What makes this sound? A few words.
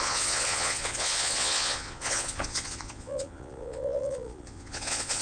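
plastic bag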